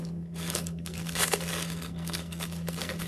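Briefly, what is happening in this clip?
Paper and cardboard packaging being handled and unpacked by hand: scattered rustling, crinkling and tearing with light clicks and taps.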